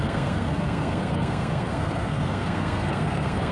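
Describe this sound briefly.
Steady deep brown noise: an even, bass-heavy rumble with no rise and fall and no separate events.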